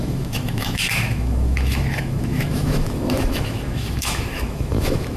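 Light clicks and scrapes of a spoon against a small bowl as barbecue sauce is spooned in, with two sharper clicks about a second in and about four seconds in.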